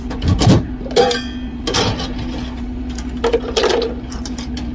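Ice cubes dropped one at a time into a clear plastic blender jar of fruit, giving several separate clinks and clatters, over a steady low hum.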